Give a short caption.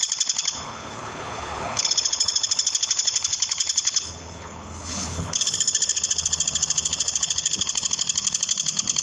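Flameback woodpecker giving a loud, fast, even rattling call in three long bouts.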